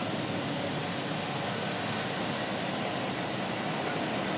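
Steady road noise from inside a moving vehicle on wet streets: an even hiss of tyres and engine with no breaks.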